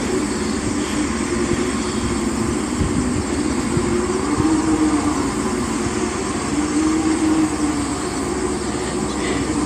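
Aquatic weed harvester's engine running steadily at a distance, its note wavering up and down as it works the lake. Insects chirring steadily in the background.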